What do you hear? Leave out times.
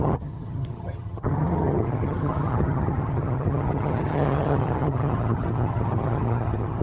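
Stunt scooter wheels rolling over pavement.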